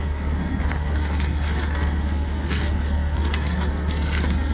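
A steady low rumble, with a few faint crackles as crushed eggshell is handled and dropped into a plastic bucket.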